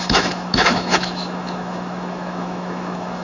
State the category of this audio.
Sound effects > Objects / House appliances